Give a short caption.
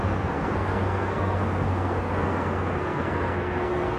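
Jet engines of an Airbus A380 landing and rolling out on a wet runway: a steady, loud rushing noise with faint engine tones that drift slightly lower in places.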